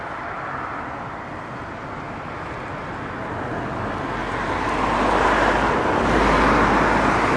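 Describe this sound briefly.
Boeing 727's three Pratt & Whitney JT8D jet engines on final approach.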